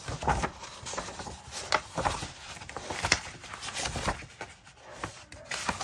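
Coloring-book pages being leafed through by hand: paper rustling and swishing in a series of short, irregular strokes, with a hand brushing over the pages.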